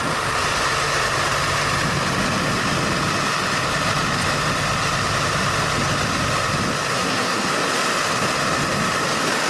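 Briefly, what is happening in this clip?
JCB Fastrac 3220 tractor's diesel engine running steadily.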